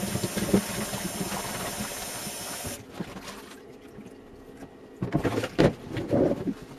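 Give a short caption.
Kitchen work sounds.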